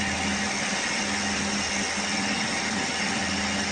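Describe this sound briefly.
Small workshop machine tool running steadily while machining a metal part, a constant motor hum and whine.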